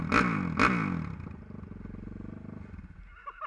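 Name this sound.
dirt bike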